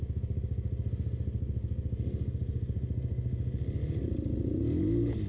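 Enduro dirt bike engine running at low revs with a fast, even pulse, picking up briefly about four and a half seconds in. A couple of sharp knocks come near the end.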